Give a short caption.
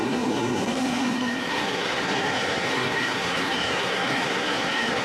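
John Deere 7930 tractor's six-cylinder diesel engine running steadily under load while pulling a power harrow through dry soil. Its steady pitch shifts slightly a few times.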